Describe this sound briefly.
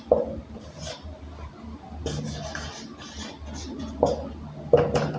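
Handwriting: a run of short, irregular writing strokes, faint.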